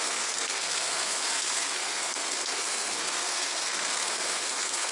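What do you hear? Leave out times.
Steady rush of a fast-flowing stream running over rocks.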